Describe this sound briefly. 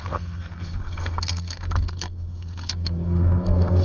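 Clicks, knocks and rustles of a folding camp chair being pulled from its bag and opened, with shuffling steps on gravel.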